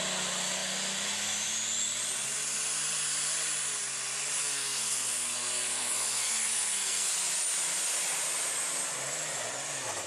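Open Super Stock pulling tractor's engine running flat out under load as it drags a weight-transfer sled, with a high whine that rises about two seconds in, holds, and falls away near the end.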